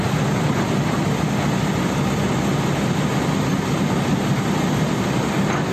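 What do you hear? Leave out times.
Kobelco SK200 hydraulic excavator's diesel engine running at working revs as the machine digs mud, a loud steady drone.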